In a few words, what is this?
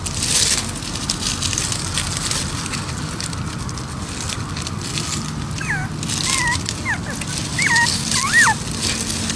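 puppy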